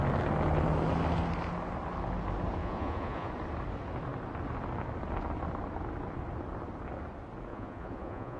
Berlin: Vermessungspunkt Friedel- / Pflügerstraße - Klangvermessung Kreuzkölln ::: 03.11.2011 ::: 02:38
Berlin, Germany, 3 November 2011, 02:38